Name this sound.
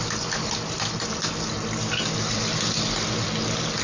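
deep fryer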